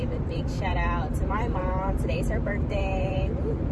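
Steady low road and engine noise inside a moving car's cabin, with a woman's voice over it about a second in and again near the end.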